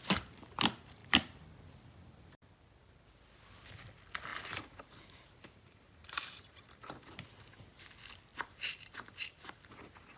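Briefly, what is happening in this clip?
Hands kneading and stretching stringy slime in a glass dish: dense, fast crackling and popping.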